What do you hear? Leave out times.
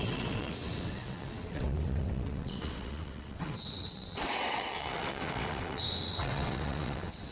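Squash rally.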